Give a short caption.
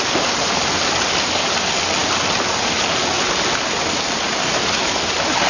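Steady rush of running water, like a stream or waterfall.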